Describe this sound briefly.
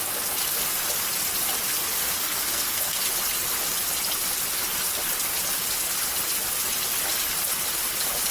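Steady rain falling, with water dripping off the roof eave: an even hiss with scattered drop taps.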